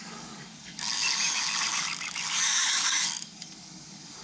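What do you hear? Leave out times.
Fishing reel clicking in four short spells.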